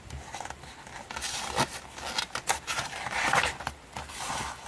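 Page of a paper picture book being turned by hand: a faint rustle of the paper with a few soft clicks and taps, loudest about three and a half seconds in.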